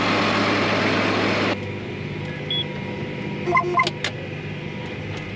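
A vehicle engine running steadily under loud rushing noise that cuts off abruptly about one and a half seconds in, leaving a quieter, steady engine hum. A few short high chirps and two sharp clicks come about three and a half seconds in.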